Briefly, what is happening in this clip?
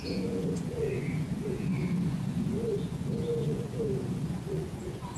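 Several wild birds calling faintly: scattered high chirps and short whistled phrases.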